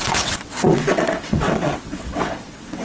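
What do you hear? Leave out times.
Handling noise: scattered rustles, clicks and knocks as a handheld camera is moved about and a plastic bottle of isopropyl alcohol is picked up from a side table.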